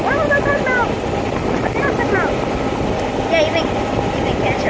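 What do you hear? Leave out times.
An open golf cart in motion: a steady rumble of wind buffeting the phone's microphone over the cart's running noise, with short chirps and bits of voice on top.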